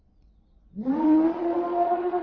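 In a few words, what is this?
animal calls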